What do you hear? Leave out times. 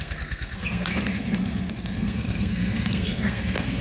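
An engine running steadily in the background with a low, rapid chugging.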